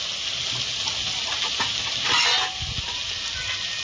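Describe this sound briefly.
Chopped vegetables sizzling in hot oil in a pressure cooker while being stirred, a steady frying hiss.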